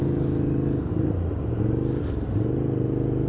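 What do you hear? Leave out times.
Ducati motorcycle engine accelerating hard through the gears.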